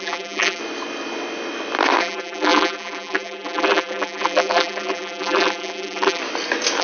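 A person biting and chewing a pressed brick of Clabber Girl cornstarch: a string of sharp, dry crunches, the two loudest about one and a half and two and a half seconds in.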